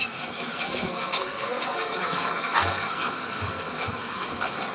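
Belt conveyor loader running with a steady rattling hiss, with a few dull thumps in the second half.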